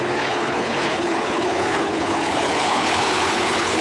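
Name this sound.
race car engines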